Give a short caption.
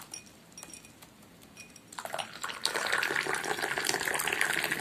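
Tea poured from a metal teapot into a glass: two long splashing pours with a short pause between them.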